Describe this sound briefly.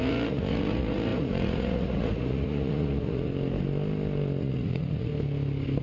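Dirt bike engine pulling through the gears.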